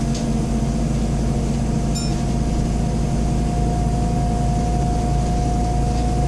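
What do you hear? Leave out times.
Scania N230UD double-decker bus heard from the upper deck: its 9-litre five-cylinder diesel and driveline pull with a whine that rises steadily in pitch as the bus gathers speed.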